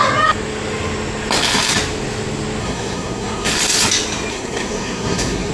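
Stick (arc) welding: the electrode crackles and hisses in two short bursts of about half a second each, tack-welding a rim lock's case to a steel gate.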